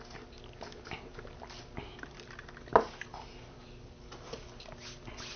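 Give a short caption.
Close-up eating sounds: chewing and small mouth clicks.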